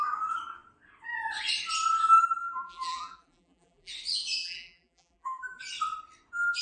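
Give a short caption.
Pet parrot calling.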